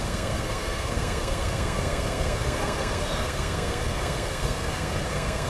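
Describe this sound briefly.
Steady, noisy background ambience with faint, indistinct voices.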